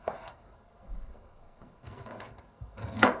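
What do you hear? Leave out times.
A spoon scraping and clinking against a stainless steel bowl as chicken pieces are stirred in marinade.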